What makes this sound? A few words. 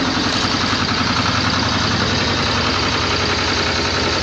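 drilling rig engine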